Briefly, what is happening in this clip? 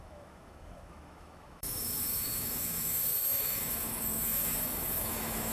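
Hunter diesel railcar set running in alongside the platform.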